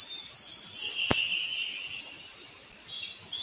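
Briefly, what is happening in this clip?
Small forest songbirds singing.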